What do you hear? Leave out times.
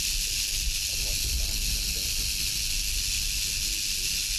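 Rattlesnake rattling.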